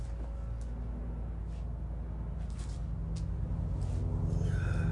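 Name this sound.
breathing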